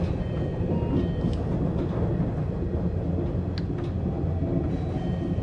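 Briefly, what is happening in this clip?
Running noise of a 415 series electric multiple unit heard in the cab of its leading car: a steady rumble of wheels on rails.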